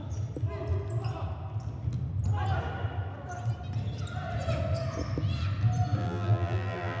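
Live court sound of a futsal match: the ball being kicked and bouncing on the hardwood floor, with a few sharp knocks, and players' shouts echoing in a large, near-empty sports hall.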